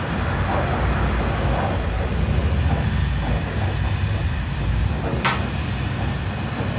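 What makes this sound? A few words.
torch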